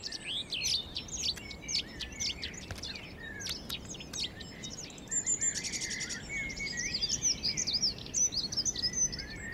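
Several small songbirds singing at once, a busy mix of overlapping whistles, chirps and short phrases, growing busier about halfway through, with a rapid trill around five and a half seconds in.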